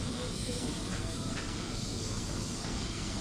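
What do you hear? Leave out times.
Steady hiss of air flowing through a premature baby's nasal oxygen cannula.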